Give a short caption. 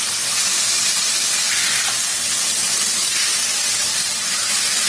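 Slices of calf's liver sizzling in hot oil in a frying pan, with a spatula moving and turning them.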